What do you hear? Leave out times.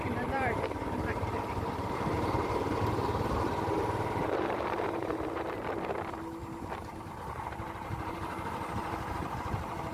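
Wind rushing over the microphone while riding on the back of a motorbike, with the bike's engine running underneath as a steady low rumble.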